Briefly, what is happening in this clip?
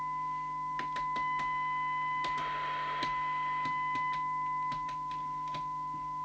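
Steady 1 kHz test tone from a CB radio's loudspeaker: the signal generator's modulation, demodulated by the receiver while its detector coil is peaked for maximum output.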